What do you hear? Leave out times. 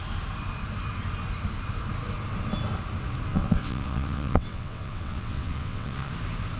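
Steady street traffic rumble.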